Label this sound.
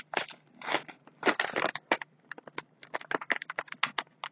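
snack bag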